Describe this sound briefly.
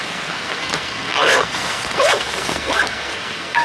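Light clicks and knocks of small lantern parts being handled and packed into a hard carrying case, scattered over a steady hiss.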